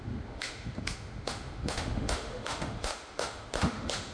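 Sharp claps in a steady, even rhythm, about two and a half a second.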